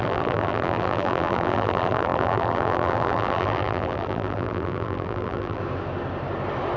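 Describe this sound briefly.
Alsthom diesel-electric locomotive 4140 idling close up, standing at the platform before departure: a steady low engine hum under a dense rush of noise.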